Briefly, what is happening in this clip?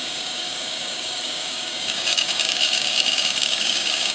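TIG welding arc burning on thin stainless steel.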